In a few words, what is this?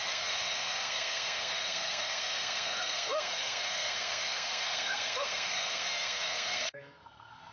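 hair dryer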